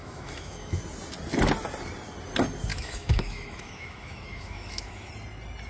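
A BMW's rear door being unlatched and swung open: a few knocks and clicks over a steady low rumble, the loudest a sharp click about two and a half seconds in.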